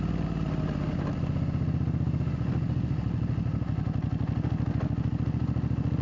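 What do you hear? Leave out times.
A 2008 Suzuki V-Strom 650 motorcycle's V-twin engine running through a Delkevic aftermarket exhaust while riding a dirt track.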